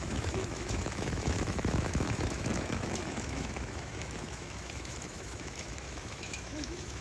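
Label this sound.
rain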